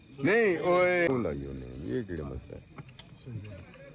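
A person's voice rings out loudly for about a second near the start, followed by quieter voices, over a steady high chirring of crickets.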